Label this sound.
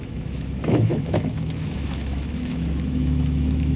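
car in rain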